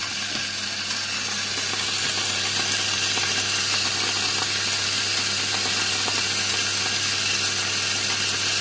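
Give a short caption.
Rancilio electric burr coffee grinder running a timed dose into a portafilter.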